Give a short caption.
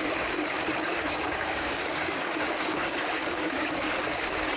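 Shallow stream trickling steadily over rocks.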